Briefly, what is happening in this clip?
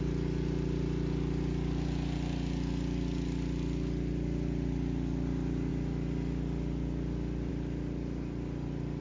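Motor of a water pump running steadily, pumping floodwater out of a flooded basement through a hose.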